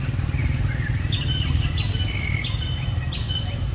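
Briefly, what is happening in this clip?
Steady low outdoor rumble.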